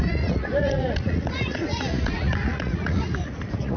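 Young players and spectators calling and shouting across a playing field, high voices coming and going, with a few short knocks scattered among them.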